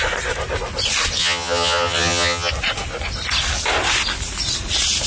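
A dog panting with its mouth open: a run of quick, breathy puffs close to the microphone.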